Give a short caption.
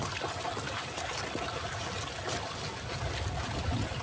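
Outdoor ambience among tea bushes: a steady high-pitched hiss over a faint, even background, with a few scattered light clicks and rustles.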